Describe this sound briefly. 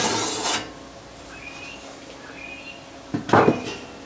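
Perforated sheet-metal lid of a vintage battery charger's case scraping and rattling against the case as it comes off.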